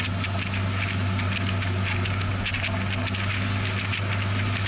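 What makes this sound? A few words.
car engine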